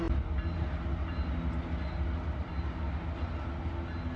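Loaded iron ore wagons of a freight train rolling past on the track: a steady low rumble of wheels on rail. A steady low tone cuts off abruptly just after the start.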